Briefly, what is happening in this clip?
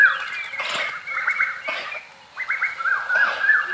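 Animal calls.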